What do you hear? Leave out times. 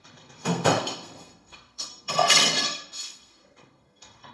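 Kitchen handling clatter.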